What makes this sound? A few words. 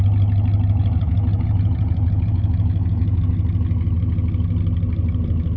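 car engine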